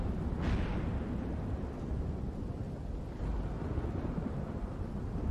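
Thunderstorm: a sharp thunder crack just under half a second in, then a heavy rolling rumble of thunder with a steady hiss of rain, slowly easing off.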